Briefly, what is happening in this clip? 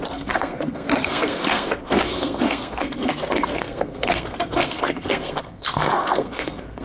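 Close-miked chewing of a mouthful of french fries: many short, irregular crunches and clicks.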